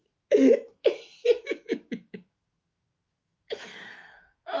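A man laughing hard into his hand: a run of short, fading bursts from about half a second in, a breathy gasp a little before the end, then his voice rising again right at the end.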